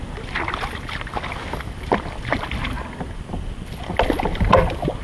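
Handling noise on a fishing kayak while a fish is brought in: scattered rustles and light taps, then two sharp knocks about half a second apart a little over four seconds in.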